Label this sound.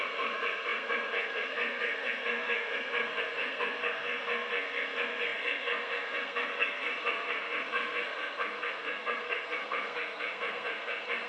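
model locomotive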